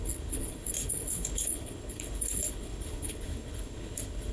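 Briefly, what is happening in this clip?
Irregular computer mouse clicks over a low steady hum.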